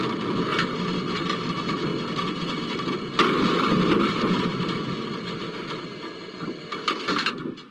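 Tram running on its rails and slowing, heard from inside the driver's cab. The cab rumbles and rattles steadily, with a sharp, louder knock about three and a half seconds in, and the noise fades away gradually as the tram slows.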